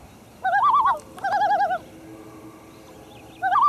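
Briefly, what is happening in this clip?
Common loons giving tremolo calls: loud, rapidly quavering, laugh-like notes, mostly in pairs, in six bouts with a long quiet gap after the first three calls.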